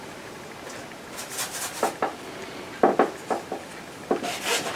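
Wide flat bristle brush stroking and dabbing oil paint onto a stretched canvas: a run of short scratchy swishes with a few light taps, in clusters about one and a half seconds in, around three seconds in and near the end.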